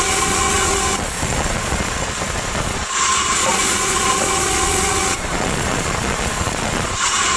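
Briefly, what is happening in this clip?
Band sawmill running while small logs are sawn into boards: a steady machine hum with a whining blade tone and hiss.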